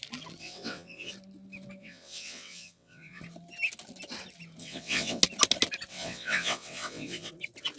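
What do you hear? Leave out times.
Chickens clucking close by while a metal spoon scrapes and clinks against plastic bowls and a metal pot as cooked rice is served.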